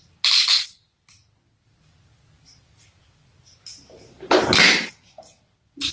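Crimping pliers clamping a metal sleeve onto wires: two sharp clicks close together about half a second in, then a louder snap and clatter as the tool is released and opens around four and a half seconds in, with a smaller click after.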